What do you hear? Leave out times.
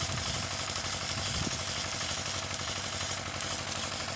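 Stick arc welding on a steel railway rail.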